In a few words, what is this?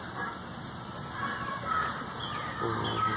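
bird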